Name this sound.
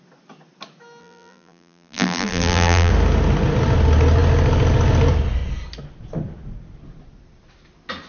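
car engine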